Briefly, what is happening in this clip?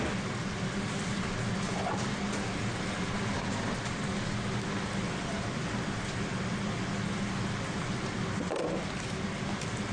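Busy food-stall kitchen noise: a steady hiss over a low hum. A few short clinks of metal tongs and utensils stand out.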